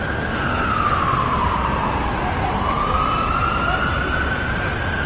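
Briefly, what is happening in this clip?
Emergency vehicle siren on a slow wail.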